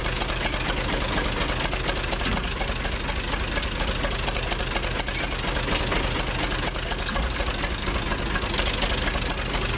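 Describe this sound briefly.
UTB 445 tractor's diesel engine idling steadily.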